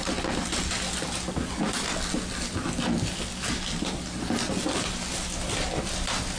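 Clear plastic shrink-wrap crinkling and crackling as it is peeled off a cardboard trading-card box, in irregular small clicks with two louder snaps, one about one and a half seconds in and one near the end.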